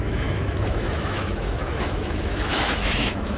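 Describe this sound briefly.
Footsteps rustling through a thick layer of fallen leaves over loose rock, with a low rumble of wind on the phone's microphone.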